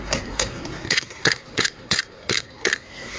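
Airsoft gas blowback pistol firing single shots, each a sharp snap: about nine shots at an uneven pace, in quick pairs and singles.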